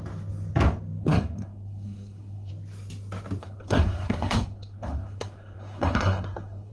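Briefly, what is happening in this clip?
Sharp plastic clicks and knocks from the washing machine's filter access flap and its drain hose being handled and the flap snapped shut.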